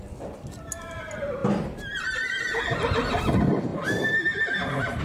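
A horse whinnying twice in long, wavering calls. The first starts about half a second in and breaks into a higher part halfway through. The second starts about three and a half seconds in.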